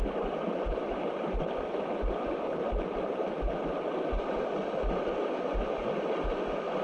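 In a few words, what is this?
stream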